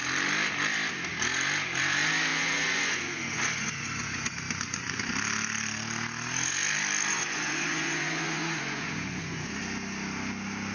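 Kawasaki Brute Force ATV engine running under a rider, its pitch climbing and dropping back several times as it accelerates and eases off, and held high near the end.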